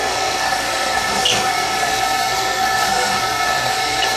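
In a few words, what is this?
hum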